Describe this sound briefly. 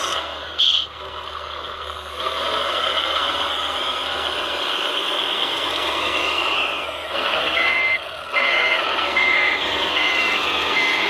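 Simulated diesel engine sound from the sound modules of large-scale RC construction models, running and revving up and down.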